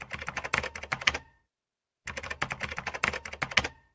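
Computer keyboard typing: two quick runs of keystrokes, with a pause of about a second between them.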